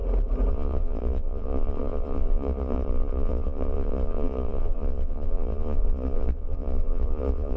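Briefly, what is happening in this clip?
Wind rushing over the microphone of a handlebar-mounted camera on a road bike at speed, with a deep steady rumble from tyres on the road.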